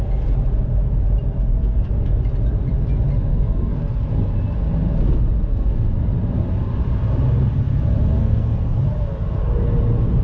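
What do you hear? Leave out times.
Caterpillar C13 diesel engine of a Kenworth T800 dump truck heard from inside the cab while driving, a steady heavy rumble whose pitch rises and falls as the gears are changed.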